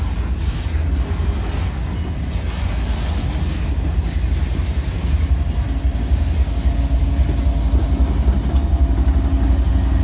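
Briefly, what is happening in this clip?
Freight train of boxcars rolling past close by: a steady low rumble of wheels on rail.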